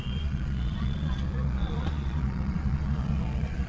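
Steady low rumble inside a car cabin in slow, stop-and-go traffic, with a few short, faint high tones in the background.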